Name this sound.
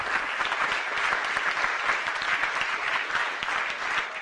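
applause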